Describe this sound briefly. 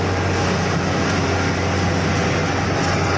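Kubota DC-70 Plus rice combine harvester running steadily at work: a constant diesel engine hum with the clatter and hiss of the cutting and threshing machinery, heard from the operator's seat.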